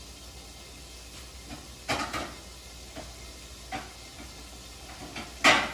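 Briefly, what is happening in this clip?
Kitchen clatter from cupboard doors and dishes being handled.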